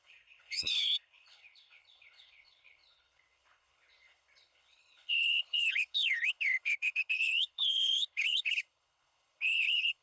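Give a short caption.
Oriental magpie-robin singing loud bouts of clear whistles and quick sliding, warbling notes, with fainter twittering between the bouts.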